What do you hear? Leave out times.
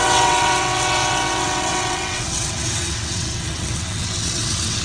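Union Pacific freight locomotive's multi-tone air horn sounding the grade-crossing signal: two long blasts, a short one and a final long one. Under and after it, the steady low rumble of the locomotives and the double-stack container cars rolling past, with wheel clatter on the rails.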